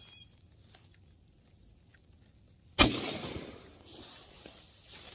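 A single 12-gauge shotgun shot about three seconds in, sudden and loud, dying away over about a second. It was fired at a dove flying over.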